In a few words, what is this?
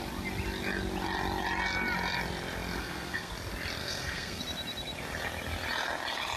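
model airplane engine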